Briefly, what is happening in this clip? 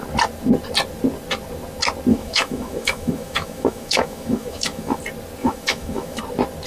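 Close-miked chewing of crisp unripe green mango: a run of sharp, irregular crunches and wet mouth clicks.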